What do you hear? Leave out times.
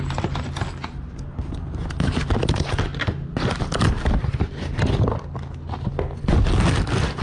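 Packing paper and plastic bags rustling and crinkling as hands rummage through a cardboard box of car parts, with scattered clicks and knocks of parts being handled and a steady low hum underneath.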